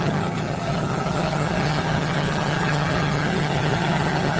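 Golf cart running across grass: a steady low motor drone with rumble from the ride, its pitch settling a little lower about three and a half seconds in.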